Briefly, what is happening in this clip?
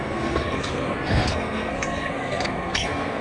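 A car engine idling steadily after being started.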